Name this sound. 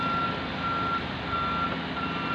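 backup alarm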